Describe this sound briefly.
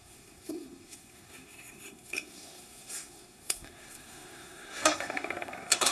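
Irregular metal clinks and clanks of a wrench on the compound rest's nuts and of the lathe's compound rest and quick-change tool post being handled on the cross slide.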